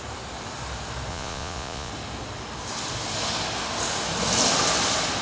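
A steady rushing noise, like wind or surf, that swells from about three seconds in, with a bright hiss that peaks just past the middle and then eases off.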